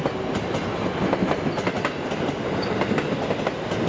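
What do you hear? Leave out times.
Passing trains: a JR Freight EF66 electric locomotive hauling container wagons, and a 207-series commuter electric train passing close by. They give a steady rumble, with many wheel clicks over the rail joints.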